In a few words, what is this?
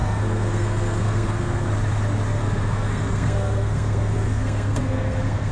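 truck horn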